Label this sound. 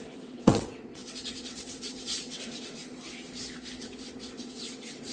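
kitchen faucet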